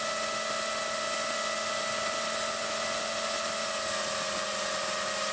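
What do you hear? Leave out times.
FPV quadcopter's electric motors and propellers whining steadily over a hiss of rushing air, heard from a camera mounted on the drone itself.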